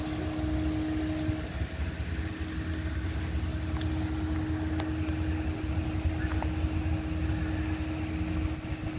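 Motor vehicle engine running steadily at idle: a low rumble with a constant tone over it that drops out briefly about two seconds in.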